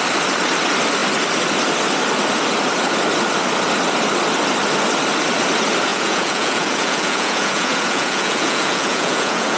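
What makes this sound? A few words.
stream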